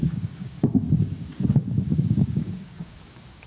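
Handheld microphone being handled: low rubbing rumble with two sharper knocks, about a second and one and a half seconds in, that dies away before the end.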